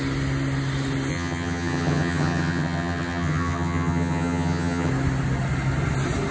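An Alstom Citadis Spirit light-rail train pulling into a station platform, with a steady low electric hum and the rumble of its wheels on the rails. There is a sharp knock right at the start.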